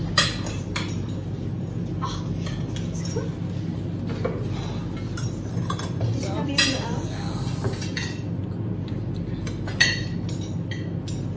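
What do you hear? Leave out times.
Metal fork and spoon clinking and scraping against ceramic plates and a bowl while rice noodles are served, in many light, irregular clicks and knocks. A steady low hum runs underneath.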